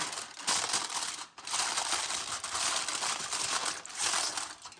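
Aluminium foil crinkling loudly as it is crumpled and pressed by hand into a lid over a glass, with a short break about one and a half seconds in; it dies away near the end.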